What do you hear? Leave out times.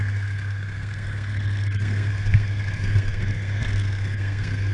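1991 Yamaha Phazer II snowmobile's two-stroke engine idling steadily, its pitch unchanging.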